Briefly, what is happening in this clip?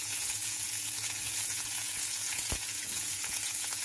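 Chopped onions sizzling in hot oil in a pan, a steady frying hiss.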